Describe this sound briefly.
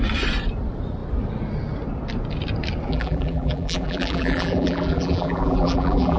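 Table knife cutting through a crispy pizza-pocket crust and scraping a metal camp plate in short strokes, over the rumble of a passing car that grows steadily louder.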